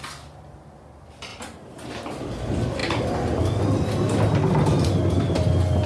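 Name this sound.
garage door opener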